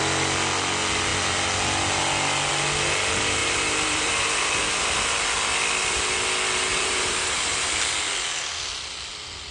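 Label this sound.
jigsaw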